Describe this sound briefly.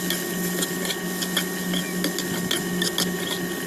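Metal spatula scraping and clicking against a pan as grated coconut is stirred and cooked, over a steady hiss and hum.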